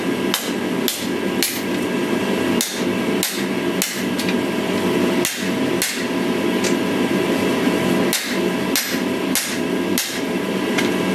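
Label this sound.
forging hammer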